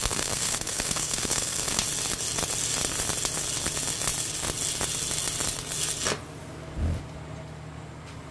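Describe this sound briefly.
Stick (arc) welding.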